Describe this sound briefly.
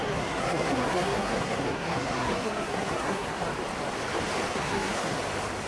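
Rough Mediterranean surf washing steadily onto a sandy beach, with some wind on the microphone.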